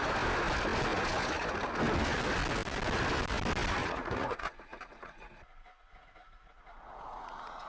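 A vehicle crashing off the road through dry brush and scrub: loud crunching, rattling and scraping noise full of knocks, which drops off suddenly about four and a half seconds in to a quieter steady hiss.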